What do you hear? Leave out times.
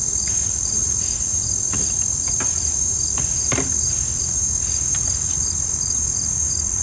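A steady high-pitched chorus of singing insects, crickets.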